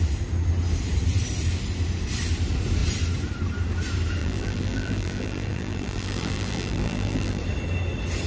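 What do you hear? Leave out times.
Double-stack intermodal freight train rolling past: a loud, steady rumble of steel wheels on the rails.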